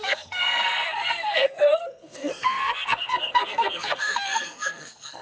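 A man laughing hard in a high-pitched, breathy fit of short wavering squeals, breaking off briefly about two seconds in before starting again.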